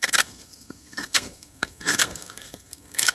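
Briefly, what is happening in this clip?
Sami knife by Knivsmed Strømeng whittling shavings off a dead branch.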